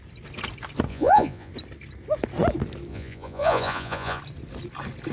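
An animal's short whining call, rising then falling in pitch, about a second in, followed by a couple of fainter short calls.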